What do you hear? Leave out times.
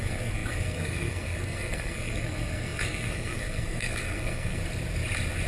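Underwater pool ambience heard through a submerged camera: a steady low rumble with faint hiss, broken by a few scattered soft clicks.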